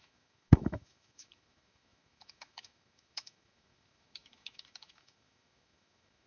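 Computer keyboard typing in short bursts of keystrokes, with one heavy thump about half a second in that is the loudest sound.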